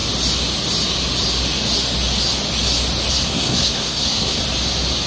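Steady rush of stream water, with insects trilling in a high, pulsing band above it.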